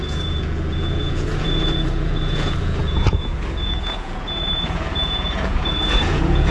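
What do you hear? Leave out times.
Sand delivery truck running as it reverses, its reversing alarm beeping steadily in a high, even repeat over the engine.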